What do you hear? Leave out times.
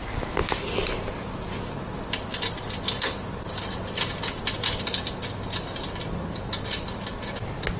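Hands at work on the printer frame.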